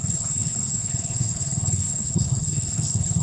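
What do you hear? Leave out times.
A steady high-pitched insect drone over a low steady rumble.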